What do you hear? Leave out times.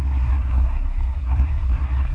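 Steady low rumble of a Mazda MX-5 on the move, its four-cylinder engine and road noise heard onboard at an even pace.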